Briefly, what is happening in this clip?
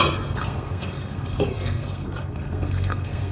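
Someone eating saucy pasta: faint wet chewing and mouth sounds.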